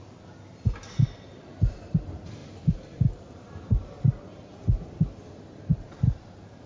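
Heartbeat: low double thumps, lub-dub, about once a second, starting about a second in.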